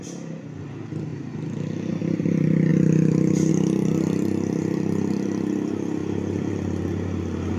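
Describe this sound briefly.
Traffic engine noise.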